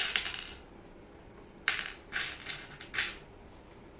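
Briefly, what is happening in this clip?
Small hard candy balls pouring and clattering into a carved wooden tray.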